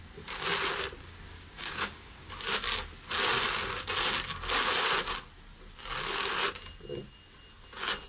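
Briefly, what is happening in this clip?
A hand-cranked Classic Carders drum carder turning as silk is fed directly onto its big drum. The carding cloth's wire teeth give repeated short rasping, brushing strokes through the fibre.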